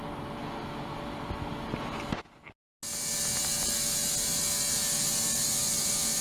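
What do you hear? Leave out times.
Ultrasonic cleaning tank running: a steady hum with several fixed tones under a hiss.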